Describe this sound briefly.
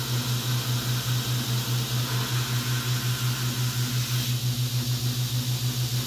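A belt grinder runs with a steady, loud hum while a 1095 steel knife blank is pressed against the belt.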